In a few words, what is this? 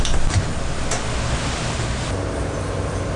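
power tool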